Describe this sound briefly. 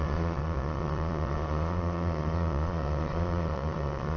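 Airbus A320-232 flight deck during the climb after takeoff: a loud, steady drone of the engines and the airflow around the cockpit.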